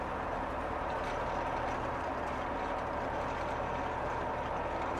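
Diesel engine of a self-propelled hay mower running steadily, heard from inside its cab.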